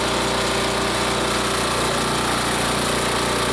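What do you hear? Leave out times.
Multi-blade chopper-shredder-grinder running steadily under load, its high-carbon steel blades grinding dry fibrous plant material, a constant loud mechanical din with a steady hum.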